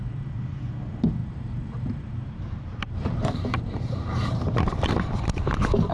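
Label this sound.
kitten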